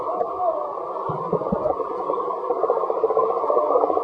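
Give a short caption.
Underwater sound in a swimming pool, picked up by a submerged camera microphone.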